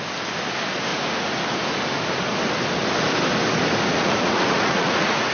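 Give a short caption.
Heavy surf breaking on the shore: a steady rush of waves that rises and falls in three long surges.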